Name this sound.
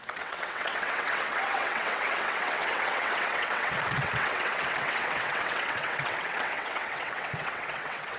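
audience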